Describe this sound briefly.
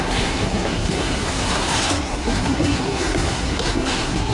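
Freight train of tank cars and boxcars rolling past close by: a steady rumble of steel wheels on rail with a running clickety-clack of wheels over the rail joints.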